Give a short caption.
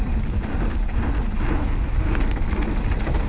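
Wind rushing over the microphone with the rumble and rattle of a mountain bike riding down a dirt trail, full of small knocks from the bumps.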